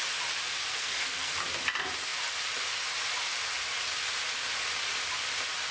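Chopped mixed vegetables sizzling in hot oil in a pan, a steady hiss, with one small click about one and a half seconds in.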